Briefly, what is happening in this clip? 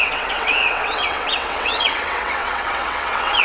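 Peppercorn A1 class 4-6-2 steam locomotive 60163 Tornado approaching with a loaded train, its running sound growing steadily louder. Birds chirp over it, in two spells.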